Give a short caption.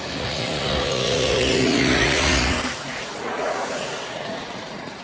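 Road traffic passing.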